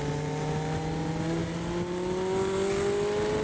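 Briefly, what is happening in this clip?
Motorcycle engine running under way, heard from the bike itself, with wind rushing over the microphone. Its pitch holds fairly steady with slow rises and falls.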